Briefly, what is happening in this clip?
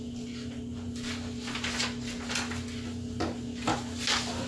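Paper handled and turned over, with scattered light knocks and taps on a wooden table, over a steady low hum.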